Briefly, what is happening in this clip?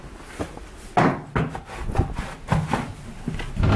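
Footsteps.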